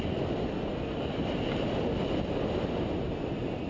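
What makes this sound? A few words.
wind noise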